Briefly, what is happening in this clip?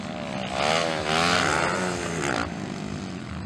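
Several motocross dirt bike engines racing on track, revving up and easing off over and over, with several bikes overlapping.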